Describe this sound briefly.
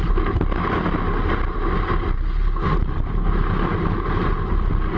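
Snowboard sliding and carving over groomed snow, heard close up from a camera on the board's nose: a steady rushing hiss of the base and edges on the snow, mixed with wind.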